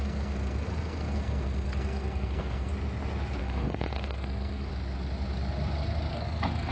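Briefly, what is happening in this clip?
Hyundai 210 crawler excavator's diesel engine running steadily as the machine digs and swings.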